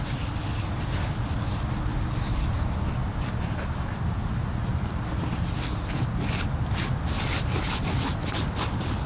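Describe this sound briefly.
Dry broom sedge grass being rubbed, twisted and rolled between the hands to buff it into fine tinder fibres: a continuous dry rustling and scratching.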